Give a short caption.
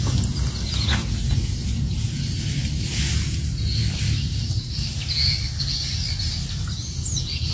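Footsteps and rustling through tall dry grass and weeds.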